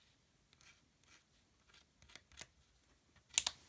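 Light scraping and clicking of a small plastic scraper against a metal nail-stamping plate, ending in two sharp clicks close together about three and a half seconds in.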